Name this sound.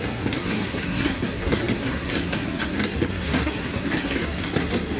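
freight train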